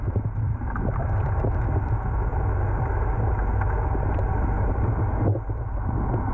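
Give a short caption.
Suction dredge's engine and pump running with a steady drone, heard underwater.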